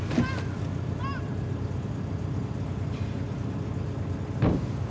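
Car engine idling just after starting, a steady low hum heard from inside the cabin. Two short knocks cut across it, one near the start and a louder one about four and a half seconds in.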